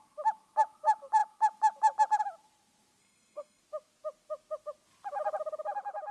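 Owl calls in short pitched notes: a quick run of about a dozen, then a softer run of about six spaced notes, then a fast trill near the end.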